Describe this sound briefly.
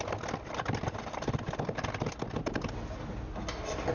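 Irregular metallic clicks, scrapes and knocks of a screwdriver and screws as a machined aluminum fresh-air vent is screwed onto an aluminum instrument panel.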